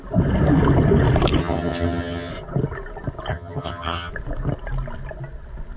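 Underwater sound from a diver: a loud rush of breath and bubbles starts about half a second in and ends in a hiss that cuts off sharply, followed by quieter bubbling water with scattered clicks.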